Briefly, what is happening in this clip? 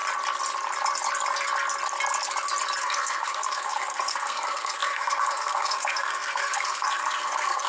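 Water trickling and splashing steadily down the metal leaf tiers of a Sunnydaze copper flower-petal outdoor fountain into its pebble-filled basin.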